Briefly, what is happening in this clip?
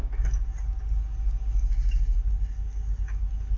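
Canon imageCLASS MF3010 laser printer running as it prints a page.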